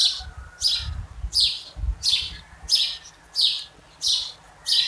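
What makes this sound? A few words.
bird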